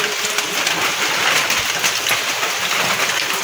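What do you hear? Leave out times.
Steady rain falling on a wet paved road and puddles, a dense even patter of drops.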